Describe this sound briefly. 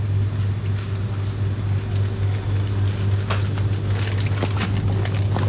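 Steady low machine hum.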